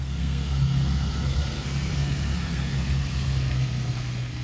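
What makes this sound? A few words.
motor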